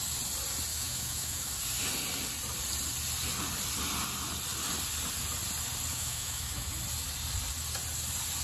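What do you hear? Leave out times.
Food sizzling steadily in hot fat on the cooker, with a steady low engine-like hum underneath.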